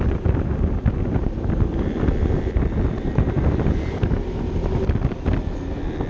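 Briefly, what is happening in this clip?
Vespa LXV 150 scooter's single-cylinder engine running at cruising speed under heavy wind rumble on the microphone.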